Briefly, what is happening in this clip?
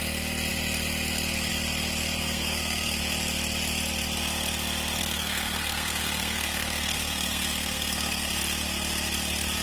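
Small engine of a portable power sprayer running steadily, driving the pump that pushes weedkiller through a long hose to a spray gun.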